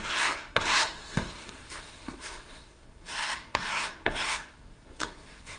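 A metal filling knife scraping and spreading wood filler paste across a wooden block in a series of irregular strokes, mixing two colours of filler together.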